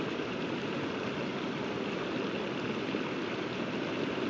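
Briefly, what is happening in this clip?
Muddy, storm-swollen river water pouring over a low weir, a steady rush of churning white water.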